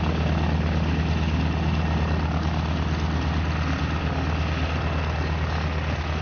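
Propeller airplane's piston engine running in flight, a steady low drone with a strong engine beat.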